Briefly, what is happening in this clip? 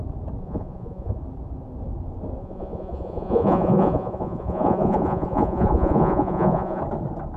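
Low rumbling vehicle noise.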